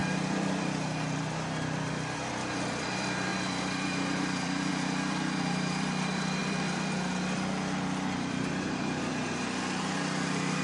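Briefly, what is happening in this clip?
Small engine of a self-propelled hazelnut harvester running steadily as the machine drives and turns under hydraulic steering, its pitch shifting slightly now and then.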